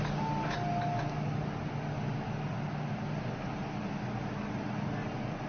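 MTR M-train door chime, a two-note tone stepping from high to low, sounding about half a second in after another ends at the start. Under it is the steady low hum of the standing train's equipment.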